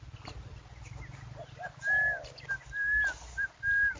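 Clear whistled notes in a short-then-long pattern, repeated three times from about two seconds in, with a lower coo from a dove under the first long note.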